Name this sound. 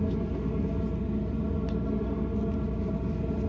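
HVAC motor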